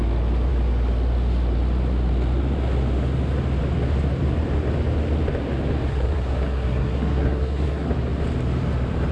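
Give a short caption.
An off-road 4x4's engine drones steadily at low revs while it drives through water-filled ruts, with water splashing and rushing under the tyres.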